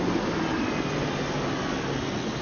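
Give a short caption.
Steady rush of a large fountain's falling water mixed with city street traffic.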